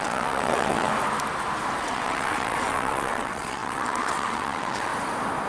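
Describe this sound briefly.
Road traffic: cars passing one after another on a road beside the railway tracks, each swelling and fading.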